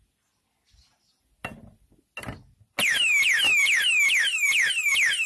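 Security alarm padlock being tampered with by a metal bar. Two sharp metal knocks about one and a half seconds in are followed by the lock's built-in siren going off very loud: rapidly repeating falling whoops, about three a second, which cut off abruptly at the end. Tampering with the lock is what sets off the siren.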